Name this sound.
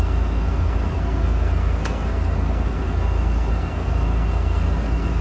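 boat engine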